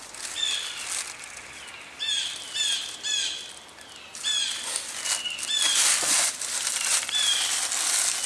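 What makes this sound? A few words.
plastic bag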